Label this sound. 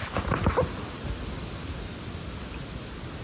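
outdoor ambience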